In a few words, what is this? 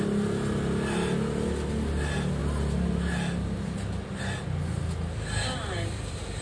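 vehicle engine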